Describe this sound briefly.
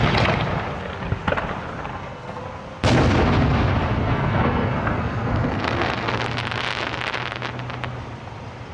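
Large aerial firework display shells.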